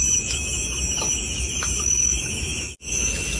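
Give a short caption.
Night-time chorus of crickets, a steady, finely pulsing high trill, over a faint low rumble.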